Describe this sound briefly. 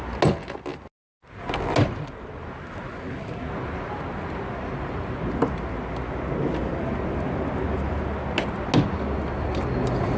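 Four sharp plastic snaps as the BMW E90 door panel's retaining clips pop free of the door under a pry tool.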